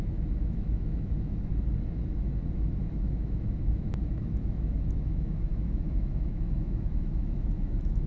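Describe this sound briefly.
Jet airliner cabin noise heard from inside the cabin during descent: a steady, even, low rumble of engines and rushing air.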